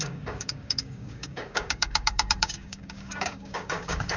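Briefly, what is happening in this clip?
Workshop tool work on car parts: repeated runs of rapid clicks, each run a dozen or so quick strokes with a slight ringing note, over a steady low hum.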